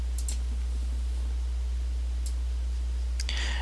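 Computer mouse clicks: two quick clicks about half a second in and another around two and a half seconds, over a steady low hum.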